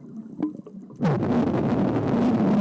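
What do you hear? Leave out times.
Scuba diver breathing through a regulator underwater.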